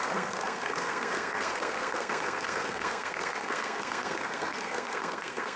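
Applause from a group of a few dozen people clapping.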